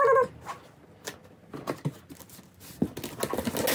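Clear packing tape being pulled off its roll and pressed onto a cardboard shipping box: scattered crackles and taps, becoming a dense run of sharp crackling clicks in the last second or so.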